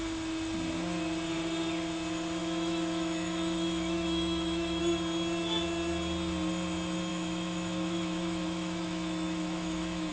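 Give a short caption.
Two people doing the bhramari 'bee breath' hum with closed mouths.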